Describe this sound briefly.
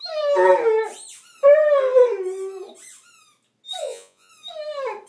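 Basset hound howling and whining at a closed door in a string of short, falling cries.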